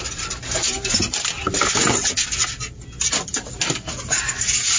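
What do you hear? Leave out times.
Metal defrost heater tube sliding along the back of a freezer's evaporator coil, irregular metallic scraping and clinking against the fins and brackets as it is pushed into place.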